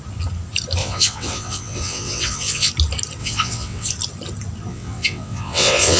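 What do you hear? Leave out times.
Close-up wet eating sounds: many small wet clicks and smacks of fingers mixing rice with dal and of chewing the mouthfuls.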